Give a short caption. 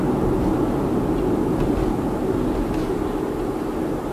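Steady road and tyre noise inside an electric car's cabin, easing a little as the car slows.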